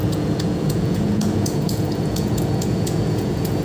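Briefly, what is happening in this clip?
Wet hands pressing and smoothing a coating of ground prawn masala paste around a boiled egg over a steel bowl: many soft, sticky clicks and squelches scattered throughout. A faint steady hum runs underneath.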